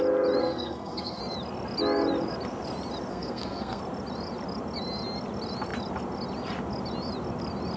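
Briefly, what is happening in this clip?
Distant Union Pacific passenger train's locomotive air horn sounding.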